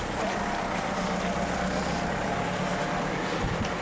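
A vehicle engine running steadily in street traffic, with a faint steady whine above the low drone. A few low thumps near the end.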